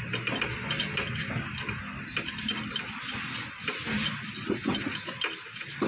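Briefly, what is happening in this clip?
Hand tools clicking and clinking against metal at an irregular pace while a car air-conditioning compressor's mounting bracket is unbolted.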